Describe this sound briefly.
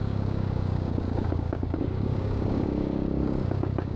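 KTM RC 390's single-cylinder engine through an Akrapovic full-system exhaust, pulling hard up through the gears.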